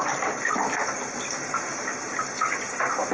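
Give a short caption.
Water splashing and sloshing in a plastic tub as a pigeon is rinsed by hand: irregular small splashes throughout, over a steady hiss.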